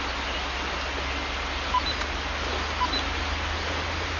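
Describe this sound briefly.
Outdoor ambience through a camcorder's built-in microphone.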